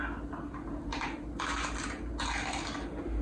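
Hard-shell taco being bitten and chewed, the fried corn shell crunching in about three crisp bursts in the second half.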